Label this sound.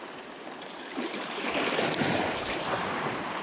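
waves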